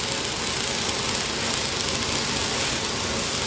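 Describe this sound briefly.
Steady hiss of a robotic welding cell.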